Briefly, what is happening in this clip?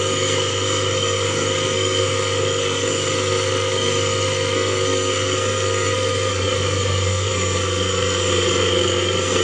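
Motorcycle engine running steadily at cruising speed, heard from a helmet-mounted camera.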